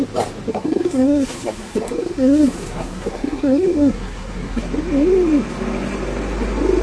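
Chila pigeon cooing in courtship display: six rolling coos, each rising and falling in pitch, about one every second and a bit. A low rumble builds under the last few coos.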